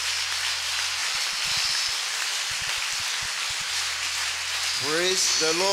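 A large congregation clapping hands in sustained applause, a dense even patter. A man's voice comes back in over the clapping near the end.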